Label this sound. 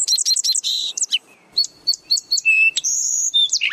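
sparrow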